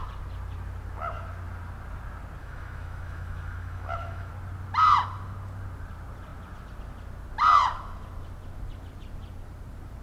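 Common raven calling: short calls a few seconds apart, three loud and two fainter.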